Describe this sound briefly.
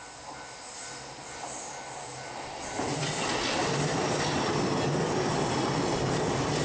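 Level-crossing warning bells ringing.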